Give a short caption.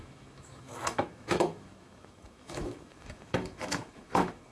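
Handling noise from a carbon-fibre quadcopter frame, its motor and a hex driver knocking against a cutting mat: a string of sharp clicks and clacks.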